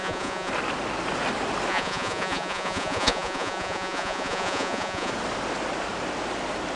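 Sea surf washing against a rocky shore, a steady hiss of water, with a few faint ticks and one sharper tick about three seconds in.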